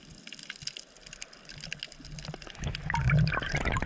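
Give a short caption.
Sea water moving around a waterproof camera held just under the surface.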